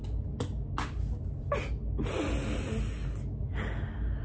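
A woman's breathy, soft laugh and breaths, with a few small mouth clicks in the first two seconds, over a low steady room hum.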